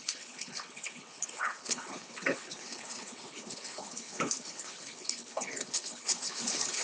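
Honey-lime sauce sizzling and bubbling around chicken breasts in a cast iron skillet, with scattered clicks and pops as the tongs move the chicken in the pan. The sizzle grows a little louder near the end.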